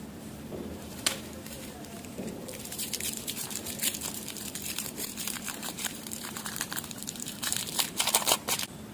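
Foil candy wrappers crinkling and crackling as gloved fingers twist and peel them open. The crinkling thickens about two and a half seconds in and is loudest in a quick run of crackles near the end.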